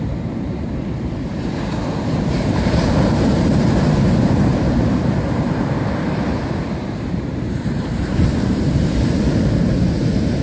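Surf breaking on a sandy beach, swelling loudest about three seconds in and rising again near the end, with wind rumbling on the microphone.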